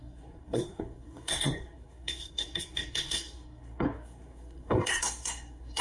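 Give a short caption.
Glass mixing bowls knocking and clinking, and a metal spoon tapping and scraping against the inside of a glass bowl: an irregular run of sharp clinks with short ringing.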